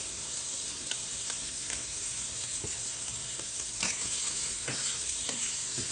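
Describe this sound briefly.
Sliced steak frying in olive oil in a cast-iron skillet: a steady sizzle with sharp crackles here and there, and a wooden spatula now and then scraping and knocking the pieces around the pan.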